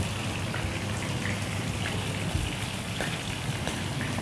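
Steady crackle and sizzle of food frying in hot oil, with a couple of light clicks from metal tongs on the platter.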